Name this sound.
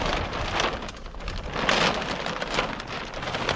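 plastic sheet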